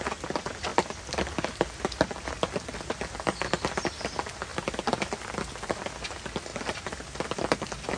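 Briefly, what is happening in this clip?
Small wood campfire crackling with dense, irregular ticks and pops, mixed with the scrape of a knife whittling a wooden stick.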